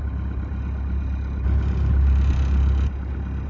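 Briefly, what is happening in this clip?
Small fishing boat's motor running steadily under way, a low drone with a constant pitch.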